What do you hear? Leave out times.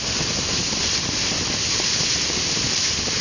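Steady rush of sea water at the bow of a sailing schooner under way, with wind buffeting the microphone in a continuous low rumble.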